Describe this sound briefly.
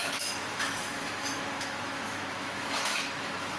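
Metal plating tweezers clicking a few times against a stainless-steel tray and plate while herb leaves are picked up and placed, over a steady ventilation hum.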